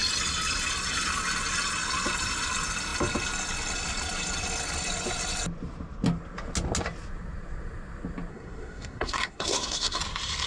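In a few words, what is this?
water tap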